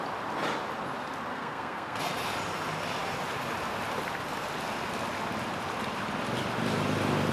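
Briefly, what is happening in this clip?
Road traffic: a steady din of passing vehicles.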